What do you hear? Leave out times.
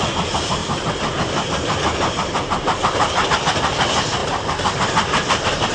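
LMS 'Princess Royal' class 4-6-2 steam locomotive with a passenger train, working hard as it climbs a 1 in 146 gradient, its exhaust beating rapidly and evenly.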